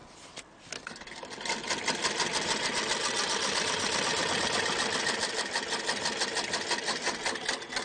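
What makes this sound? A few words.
sewing machine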